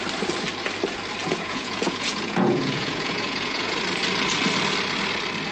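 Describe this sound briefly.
An old saloon car's engine idling.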